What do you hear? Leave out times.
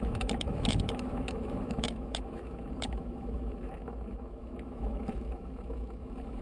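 Mountain bike ridden over a bumpy grass and dirt track, heard from a camera riding along: steady wind rumble on the microphone with constant rattling and knocks from the bumps.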